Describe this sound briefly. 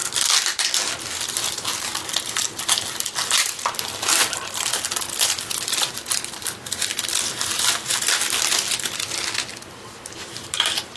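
Plastic and foil packaging of a trading-card pack crinkling and tearing as it is opened.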